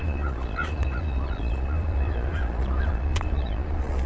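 Birds chirping in short, repeated calls over a steady low rumble, with one sharp click about three and a half seconds in.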